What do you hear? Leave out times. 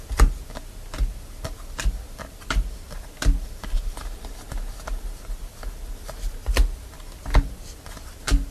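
Football trading cards being flicked one at a time off a hand-held stack.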